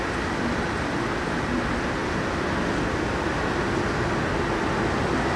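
Steady city ambience: an even hum of road traffic.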